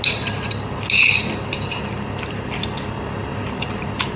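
Metal chopsticks clink sharply once against a ceramic bowl while noodles are being eaten. A short slurp follows about a second in, then a few light taps of the chopsticks.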